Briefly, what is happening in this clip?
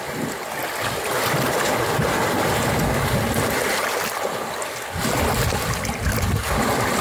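Water sloshing and splashing as African elephants wade and swim in a waterhole, with low rumbling wind noise on the microphone.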